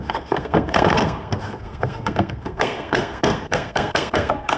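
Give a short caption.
Hand work fitting a vehicle grille: rustling handling noise.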